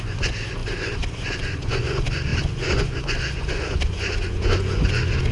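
Low rumble of wind buffeting a body-worn microphone during a run, with the runner's footfalls thudding in a steady rhythm of about three a second.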